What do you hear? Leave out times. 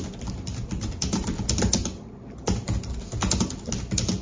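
Irregular, quick taps of fingertips on a smartphone touchscreen, typing and tapping through menus, picked up through the phone's own body.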